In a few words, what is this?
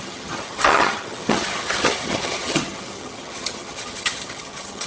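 spice container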